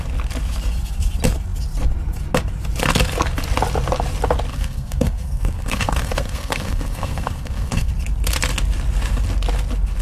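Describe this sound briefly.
Blocks of gym chalk crushed and crumbled between the fingers: irregular dry crunching and crackling, with sharp snaps as chunks break off.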